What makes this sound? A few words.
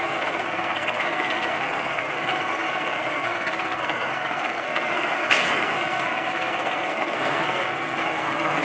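welding machine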